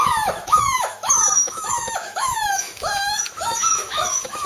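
Month-old Bernese mountain dog puppy yipping over and over, short high calls that each fall in pitch, two or three a second, growing fainter toward the end.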